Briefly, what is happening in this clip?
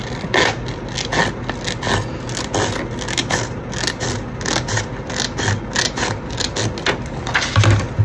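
Scissors snipping through a sheet of translucent patterned paper.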